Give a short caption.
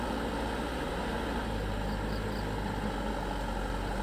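Light cargo truck's engine running at low speed as the truck crawls through deep mud.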